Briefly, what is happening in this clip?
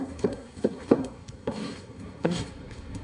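Chef's knife slicing shallots on a wooden cutting board.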